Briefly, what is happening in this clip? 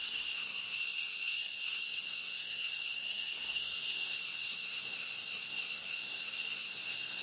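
F-15C Eagle's twin Pratt & Whitney F100 turbofan engines at idle: a steady, high-pitched whine of several tones over a rushing hiss.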